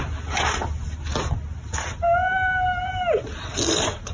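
A single long, high meow, steady and then dropping in pitch at the end, about two seconds in. Soft taps and rustles of the picture book's pages come around it.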